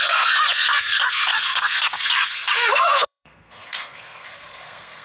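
High-pitched laughter, many overlapping giggles in quick rising-and-falling peals, which cuts off suddenly about three seconds in. A faint hiss follows, with one soft tap.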